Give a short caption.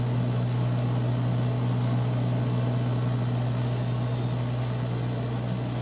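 Cabin drone of a Bombardier Dash 8-100 turboprop in flight, heard from a seat beside the propeller: a steady hum with a strong low propeller tone over rushing air noise.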